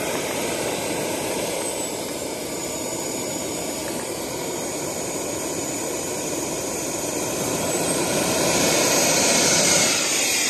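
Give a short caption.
Radio-controlled CARF Rookie model jet's turbine engine.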